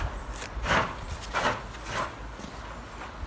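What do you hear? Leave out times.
Hand scissors snipping off the lower leaves of young bottle gourd plants.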